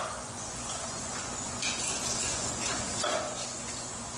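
Two sharp clinks about three seconds apart, with a fainter one between, of hard tools or pump parts knocking as they are handled, over a steady low hum.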